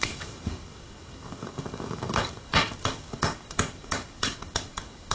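Ticking and popping of e-liquid burning off a mesh wick: one click early, a soft rush, then a run of sharp pops about three a second that slowly fade.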